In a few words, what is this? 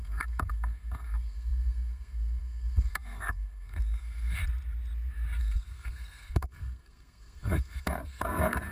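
sailboat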